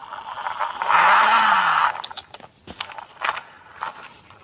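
Plastic toy crawler excavator pushed by hand across concrete: its plastic tracks scrape and roll for about a second, then come several sharp plastic clicks and knocks.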